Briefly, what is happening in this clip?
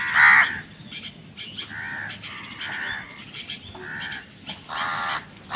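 A flock of house crows cawing.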